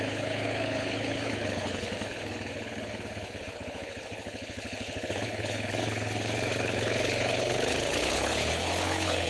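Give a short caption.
Yamaha Grizzly 450 ATV's single-cylinder engine running on a trail.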